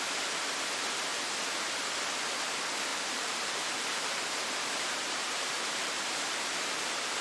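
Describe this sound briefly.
Creek water rushing steadily, an even, unbroken wash of sound.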